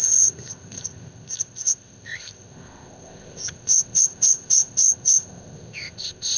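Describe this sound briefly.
Male blue-crowned hanging parrot (serindit) calling: very high, shrill chirps given in quick bursts of several notes, repeated again and again with short pauses between.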